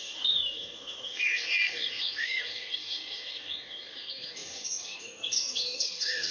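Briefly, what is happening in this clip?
Ocean waves washing.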